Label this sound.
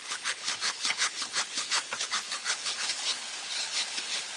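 saw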